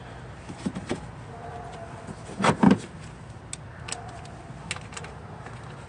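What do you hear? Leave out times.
Scattered metallic clinks and clicks of a ratchet, socket and coil pack being handled over the engine.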